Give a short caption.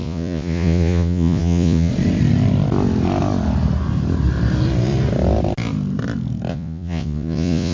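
Motocross dirt bike engines running and revving during a race, growing louder and softer several times.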